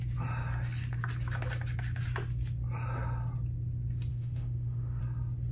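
Small plastic squeeze bottles of acrylic paint being squeezed over a canvas: short spluttering squirts of paint and air, with scratchy rubbing and clicks from gloved hands handling the bottles, over a steady low hum.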